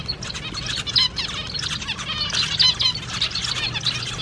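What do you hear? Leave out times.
A flock of small aviary finches chirping and calling over one another in many short, high calls.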